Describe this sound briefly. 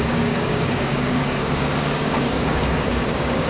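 A BCI JXK6120AG bus's rear-mounted Cat C7 inline-six diesel and drivetrain, heard from inside the passenger cabin while under way, running steadily with road noise.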